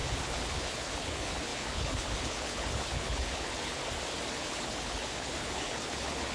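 Heavy rain pouring down steadily, a dense, even hiss with no let-up. A few brief low rumbles come and go underneath.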